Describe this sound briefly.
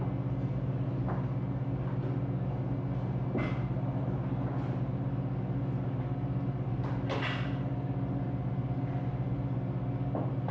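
Steady low machine hum, with a few scattered knocks and clatters.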